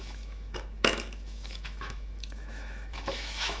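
Paper rustling and crinkling as printed instruction sheets are unfolded and laid flat on a cutting mat, with two crisp crackles about a second in.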